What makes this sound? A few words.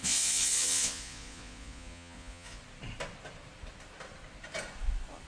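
compressed air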